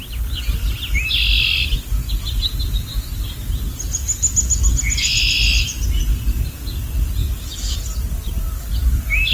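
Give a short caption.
Wild birds calling.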